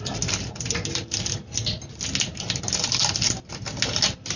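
Crinkly wrapper of a 5 Star chocolate bar being torn open and peeled off by hand, crackling in short irregular bursts.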